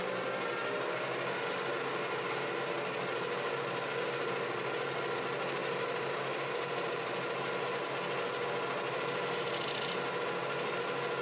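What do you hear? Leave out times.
Metal lathe running and turning a chunk of steel with a single-point tool.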